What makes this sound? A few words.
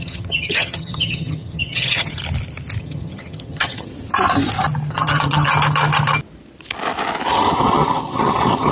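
torch lighter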